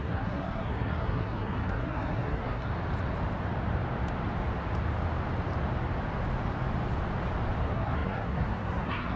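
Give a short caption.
Car driving: a steady low road and engine rumble.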